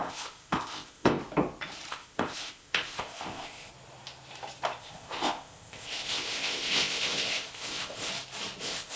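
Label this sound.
paint roller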